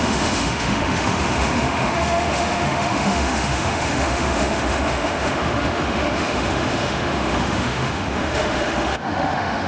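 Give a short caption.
Trams passing on a city street: a steady rumble of wheels on rails and road traffic, with a faint motor whine gliding slowly in pitch.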